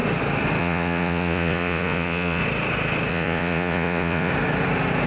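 Riding lawn mower engine running steadily at full throttle under heavy load, straining against a tow strap while its rear tyres dig into the dirt.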